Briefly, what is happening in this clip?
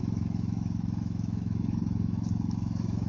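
An engine idling steadily.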